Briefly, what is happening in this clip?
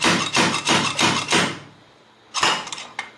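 Hammer blows on a steel tool seated in a car flywheel.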